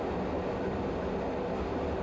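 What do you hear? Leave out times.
Tokyo Metro 08 series subway car running at speed, heard at the gangway between cars: a loud, steady rolling rumble of wheels on rail.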